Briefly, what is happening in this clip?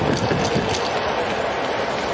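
Steady hockey-arena crowd noise following a goal, with scattered faint clicks and scrapes from the ice.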